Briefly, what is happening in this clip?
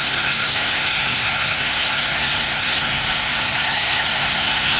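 Engine of an agria 2500 hydrostatic two-wheel tractor running steadily with a stone burier fitted.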